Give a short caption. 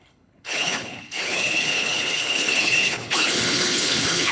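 AEG power drill drilling into the wall: about four short bursts of the motor.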